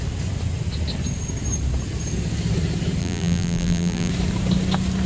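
Steady low engine rumble, getting a little stronger in the second half. A few faint, short, high chirps sound above it.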